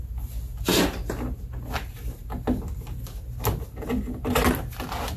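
A heavy-duty nylon zip tie being cinched in short, hard pulls around a gas strut to compress it: a scattered run of rasping clicks, the loudest about half a second in and a cluster near the end.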